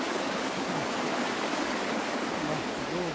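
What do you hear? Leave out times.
Steady rush of flowing hot-spring water, with faint voices of people in the background.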